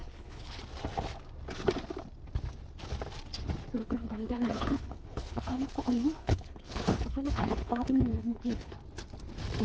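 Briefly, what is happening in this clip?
Goods in a dumpster being rummaged through by hand: cardboard boxes and plastic packaging rustling, sliding and knocking together in a continual run of short clatters, with a voice talking at times.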